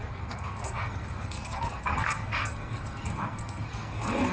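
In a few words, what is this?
dog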